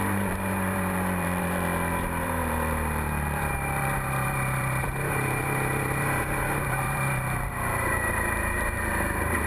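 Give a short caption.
A Suzuki SV650's 645 cc V-twin engine running hard around a race track, its note rising under acceleration and falling as the rider slows for corners, several times over. Steady wind rush is heard from a camera mounted on the bike.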